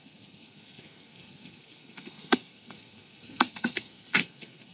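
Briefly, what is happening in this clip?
Scattered, irregular clicks of a computer mouse and keyboard.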